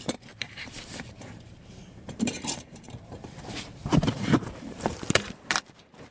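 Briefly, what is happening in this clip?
Handling noise: irregular clicks, taps and scrapes of loose metal hand tools and the camera being moved about on car floor carpet.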